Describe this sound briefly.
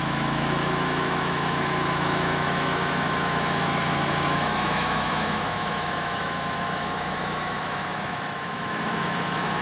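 Homemade bandsaw sawmill running through a butternut log: its air-cooled engine holds a steady note under load while the band blade whines and rasps through the wood.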